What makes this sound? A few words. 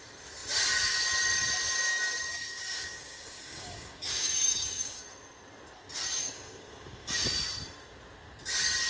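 train wheels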